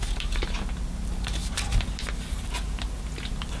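Small clear plastic bag crinkling in the fingers as it is handled, an irregular scatter of small sharp crackles and clicks.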